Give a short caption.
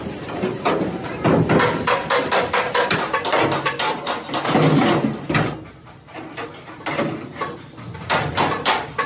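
Hammer blows on the steel frame of an excavator cab, struck in quick runs of several strikes with short pauses between them.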